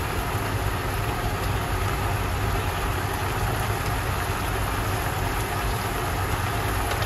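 Chicken thighs and skewered leeks sizzling in bubbling teriyaki sauce in a frying pan: a steady sizzle with a few faint clicks.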